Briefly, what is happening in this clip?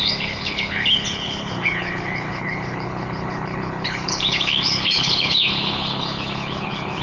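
Small birds chirping and twittering in repeated bursts of quick high calls, over a steady low hum.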